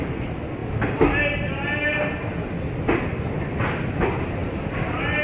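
Passenger train rolling slowly through a station with irregular clacks from its wheels over the rail joints, under a steady running rumble. Two drawn-out pitched calls, each about a second long, come through about a second in and near the end.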